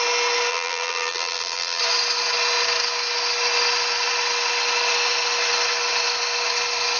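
Band saw running steadily, its blade resawing a thin slice off a board. The cutting noise comes in about a second in and eases back near the end.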